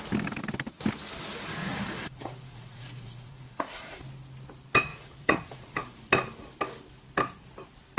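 Rice filling sizzling in a nonstick frying pan as it is stirred with a wooden spoon. Then, over a low steady hum, about ten sharp ringing knocks as the wooden spoon and pan knock against a ceramic bowl while the filling is scraped out into it.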